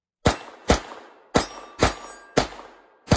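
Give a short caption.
Ruger LCR .22 LR revolver firing Winchester white box ammunition.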